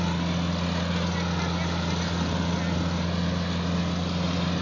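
Compact rice combine harvester's engine running steadily, a constant low drone with no change in pitch or level.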